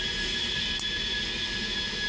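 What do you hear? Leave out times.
Steady high-pitched whine in the background.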